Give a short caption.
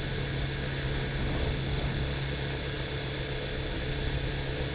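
Radio-controlled copter's motors and rotors hovering, heard close up from its onboard camera: a steady drone with a high whine held throughout.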